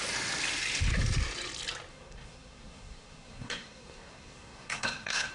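Water running from a kitchen tap, shut off about one and a half seconds in, followed by a few light clicks.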